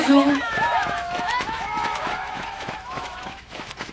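A last sung note ends just after the start. A crowd shouts and calls as it runs off, with many running footsteps, all fading steadily into the distance.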